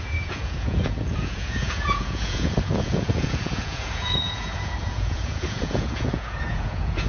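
Freight train rolling past: a steady rumble of steel wheels on the rails, with knocks and several brief high-pitched wheel squeals.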